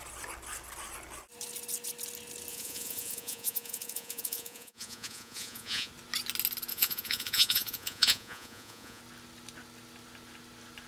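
A metal spoon stirring cheese sauce in a small stainless-steel bowl, scraping and clinking against the metal in short spells, over a faint steady hum. The sound breaks off abruptly twice.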